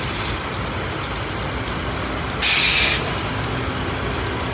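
A loaded dump truck's diesel engine rumbling steadily as it pulls away. Two short hisses of compressed air cut through: one ending just after the start, and a louder one about two and a half seconds in.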